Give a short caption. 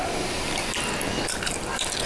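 Close-miked wet chewing of fish and rice, with irregular smacking and clicking mouth noises.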